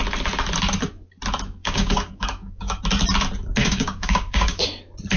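Typing on a computer keyboard: quick runs of keystrokes with a couple of short pauses.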